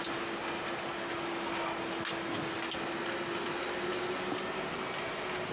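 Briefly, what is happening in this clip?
Airbus A330 flight-deck noise while taxiing: a steady hiss with a steady hum tone, broken by scattered sharp clicks.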